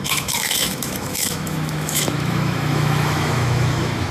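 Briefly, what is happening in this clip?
Close-up eating sounds.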